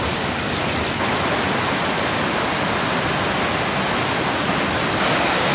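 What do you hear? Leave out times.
Rushing water of a mountain stream and cascading waterfall, a steady, even rush.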